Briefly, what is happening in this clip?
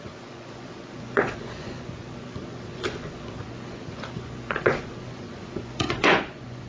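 Disposable plastic gloves crinkling as hands handle blood sausage on a wooden cutting board.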